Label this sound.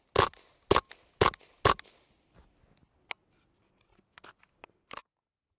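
suppressed rifle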